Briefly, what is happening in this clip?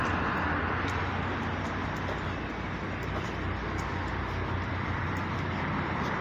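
Steady traffic noise on a town street: a low, even engine hum under a broad rush of road and wind noise.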